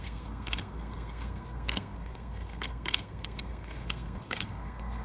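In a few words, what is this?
trading cards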